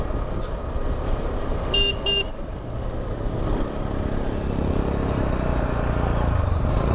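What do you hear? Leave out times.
Motorcycle riding noise, a steady low rumble of engine and wind.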